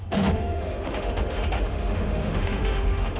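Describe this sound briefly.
Passenger lift running.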